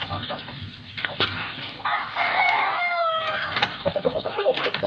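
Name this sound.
rooster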